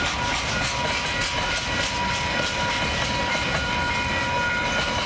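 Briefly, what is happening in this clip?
Freight train wagons rolling past a level crossing, the wheels clicking over the rail joints. Over this, the crossing's warning bell rings without a break.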